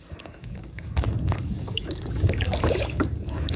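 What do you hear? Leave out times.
Handling noise from a handheld phone in a waterproof bag: the bag rubs and gives light knocks.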